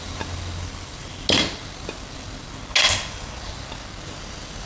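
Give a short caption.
Raw sausages set one at a time into a dry, preheated stainless steel pot, each landing with a short, sharp tap on the metal.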